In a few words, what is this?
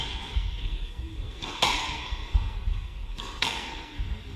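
squash ball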